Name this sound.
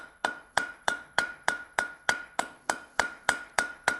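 hammer on anvil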